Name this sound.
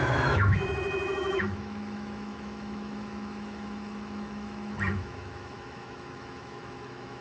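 CNC machine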